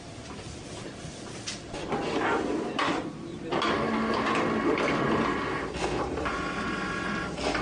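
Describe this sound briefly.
Printer running a print job.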